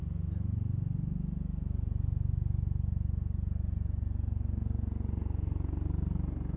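Bell Boeing MV-22 Osprey tiltrotor flying in helicopter mode, its two proprotors giving a fast, even, low throbbing beat over the turbine engines. It grows louder about a second in.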